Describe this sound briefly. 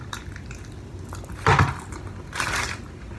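Close-up biting and chewing on sauced fried chicken wings: irregular small smacks and clicks of eating.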